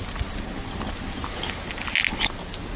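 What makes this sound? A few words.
teaware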